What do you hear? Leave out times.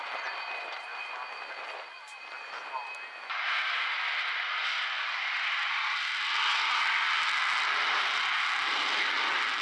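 Su-27UB's twin AL-31F turbofan engines whining at low power.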